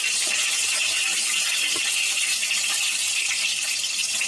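Chopped garlic sizzling in hot oil in a stainless steel kadai, a steady crackle, with a light tap about two seconds in.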